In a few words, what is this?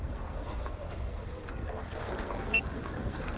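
wind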